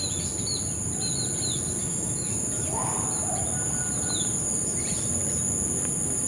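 Steady high-pitched insect trilling with many short chirps of small birds, densest near the start and again around four and a half seconds in.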